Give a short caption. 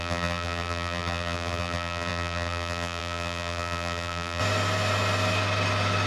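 Colchester Student metal lathe running with the chuck spinning while a facing cut is taken across a metal part: a steady motor and gearbox hum with several whining tones.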